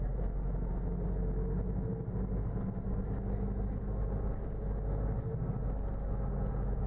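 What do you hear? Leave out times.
Inside a New Routemaster double-decker bus on the move: a steady low engine hum and road noise, heard from the passenger cabin.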